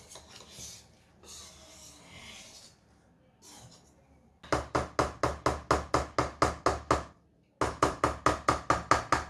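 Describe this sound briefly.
Hand balloon whisk stirring thick cake batter in a stainless-steel bowl: soft, slow scraping and sloshing strokes.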